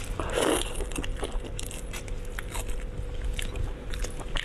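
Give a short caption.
Shrimp being peeled and eaten close to a lapel microphone: shells crackle and snap as fingers pull them off, mixed with wet chewing. The crackles come in irregular bursts, with a few louder cracks.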